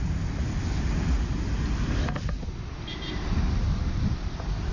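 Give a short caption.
Wind buffeting the microphone, a heavy low rumble.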